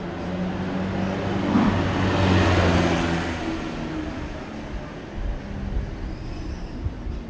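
A car driving past, its engine hum and tyre noise growing to a peak about two and a half seconds in, then fading away.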